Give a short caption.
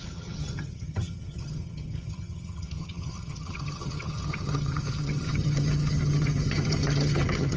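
Just-boiled water poured from a stovetop kettle through a mesh tea strainer onto loose-leaf tea in a mug.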